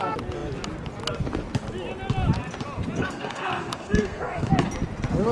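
Footballers shouting and calling to each other across an open pitch, with a few sharp knocks of a football being kicked, one about a second in and another about three and a half seconds in.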